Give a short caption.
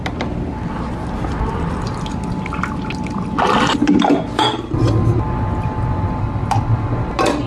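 Keurig K-Cafe pod coffee maker brewing: a steady hum as coffee streams into a glass mug, with several sharp clicks and clinks from buttons being pressed and the steel milk-frother jug being handled.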